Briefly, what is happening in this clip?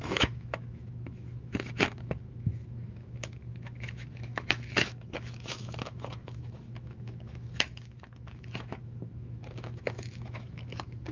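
Packaging being handled and cut open: irregular crinkling and tearing with sharp plastic clicks and taps, as a clear plastic coin capsule is unpacked.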